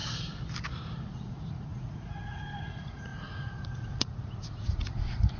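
Birds calling in the early morning: a couple of harsh calls near the start, then a thinner drawn-out call in the middle. A single sharp click comes a little past the midpoint, and low thumps and rustling from the handheld phone being moved follow near the end.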